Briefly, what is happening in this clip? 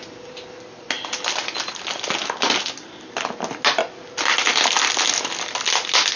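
Plastic wrapping and a small plastic bag crinkling as they are handled and worked open.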